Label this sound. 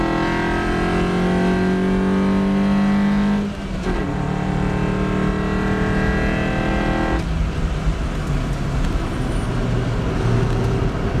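car engine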